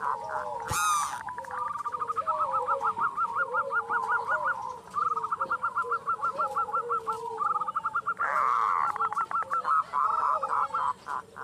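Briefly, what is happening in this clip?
Zebra doves (perkutut) calling: long runs of rapid, clipped rattling 'kerot' notes, with short, lower cooing 'bekur' notes between and beneath them.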